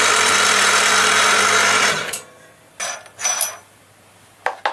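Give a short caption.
Milling machine spindle running steadily with a 6 mm twist drill boring into a wooden strip.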